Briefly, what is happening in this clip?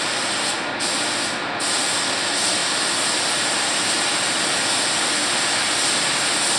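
Compressed-air paint spray gun hissing steadily as it sprays a car's body.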